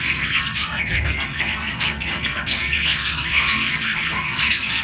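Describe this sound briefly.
Budgerigars chattering and chirping in a dense, continuous stream of rapid high chirps.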